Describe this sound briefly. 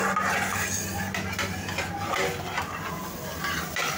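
A metal spoon stirring thickened milk in a metal pan, faint scraping with a few scattered clinks of spoon against pan.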